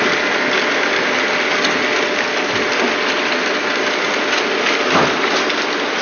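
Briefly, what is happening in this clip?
HO-scale model trains running on the layout track: a steady whirr of the small locomotive motors and wheels rolling on the rails, with a few sharp clicks along the way.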